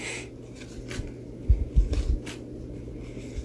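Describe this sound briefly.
2019 Bowman baseball base cards being flipped through one at a time by gloved hands: faint sliding and light clicks of card stock.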